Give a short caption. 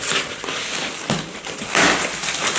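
Cardboard parcel sealed with packing tape being cut and torn open by hand: tape ripping, cardboard flaps and inner wrapping crinkling and rustling, with many short sharp knocks and tears.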